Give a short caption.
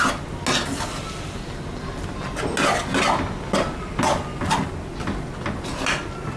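A spoon stirring and mashing thick, crumbly rice flour dough in a metal pot, knocking and scraping against the pot's sides in about a dozen irregular strikes, some much sharper than others. The rice flour is being worked into just-boiled salted water.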